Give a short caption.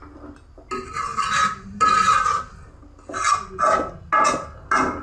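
A flat spatula scraping and turning chicken and potato curry against a metal karahi. There are a few long scrapes.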